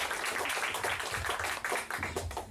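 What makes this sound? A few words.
applause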